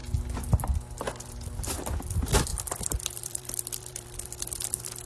Soundscapes > Other
Winter Walk
Walk through rocks and snow to a dripping icicle and large transformer
winter, field-recording, ice